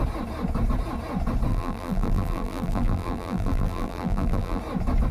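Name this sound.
car engine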